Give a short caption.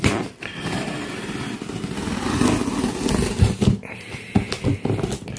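Yellow utility knife blade drawn slowly through clear plastic packing tape along a cardboard box seam, the tape crinkling and scraping in uneven strokes.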